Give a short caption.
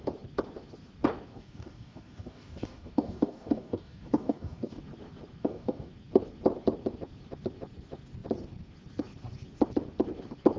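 Pen tip tapping and scraping on an interactive whiteboard while a line of words and an equation are handwritten: a quick, irregular run of small clicks and knocks.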